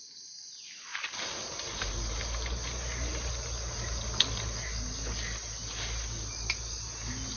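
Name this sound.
pruning shears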